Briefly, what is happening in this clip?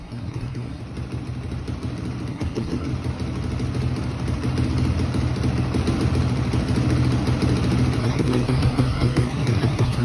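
A 2003 Honda CRF450R's four-stroke single-cylinder engine running on the stand after a carburetor clean and tune.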